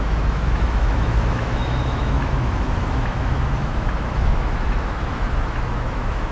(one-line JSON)
{"title": "Gitschiner Staße/ Lindenstraße, Berlin, Deutschland - everyday life along gitschner street", "date": "2021-11-15 15:30:00", "description": "the audible pedestrian traffic light signal beat keeps the space under the subway in the crossing area together.", "latitude": "52.50", "longitude": "13.40", "altitude": "38", "timezone": "Europe/Berlin"}